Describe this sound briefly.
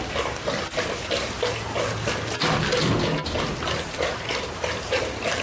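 Two-month-old Doberman puppies at play.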